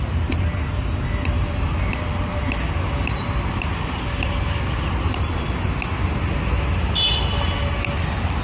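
A kitchen knife slicing a cucumber on a wooden cutting board: a sharp tap each time the blade strikes the board, about one every half second to second, over a low, steady street rumble.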